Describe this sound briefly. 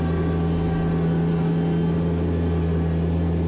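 Yanmar compact tractor's diesel engine running steadily under the operator's seat.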